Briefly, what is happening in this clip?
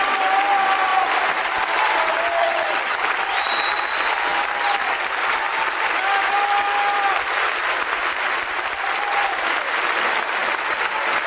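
Concert audience applauding steadily, with scattered shouts from the crowd above the clapping.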